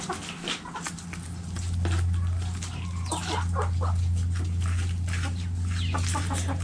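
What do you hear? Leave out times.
Backyard chickens clucking in short calls.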